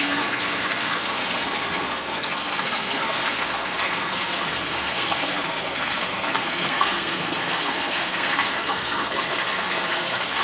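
Steady, even rushing of running water throughout, with faint scattered ticks.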